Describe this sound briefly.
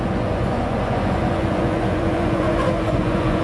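A train approaching.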